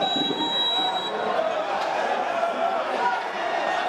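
Continuous overlapping voices of people talking and calling, with one steady, high whistle blast of about a second starting just after the start.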